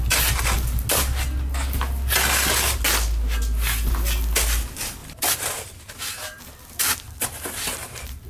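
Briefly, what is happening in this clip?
Shovels digging and scraping through sand in a pickup truck's bed.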